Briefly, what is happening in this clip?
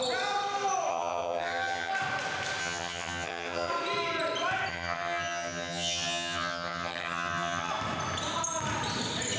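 Live basketball game sound in a large gym: sneakers squeaking on the hardwood court, the ball bouncing, and players' voices calling out, with many squeaks and bounces packed closely together.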